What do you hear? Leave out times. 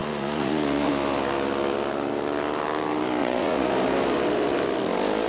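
Several 500cc sprint car engines racing at high revs, their pitch rising and falling as the cars go through the turns and past.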